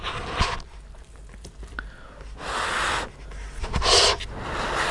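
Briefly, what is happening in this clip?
Instant noodles being slurped off chopsticks from a paper cup bowl.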